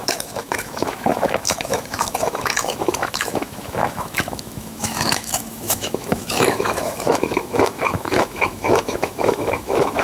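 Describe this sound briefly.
Close-miked chewing and biting of black tiger shrimp meat: a steady run of wet mouth clicks and smacks with some soft crunching.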